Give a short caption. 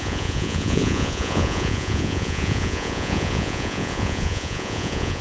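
Steady rush of a hillside stream cascading down its rocky channel, over an uneven low rumble.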